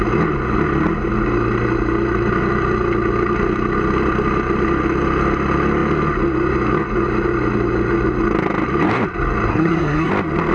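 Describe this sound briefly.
Honda TRX450R quad's single-cylinder four-stroke engine running while the quad is ridden, its pitch rising and falling with the throttle.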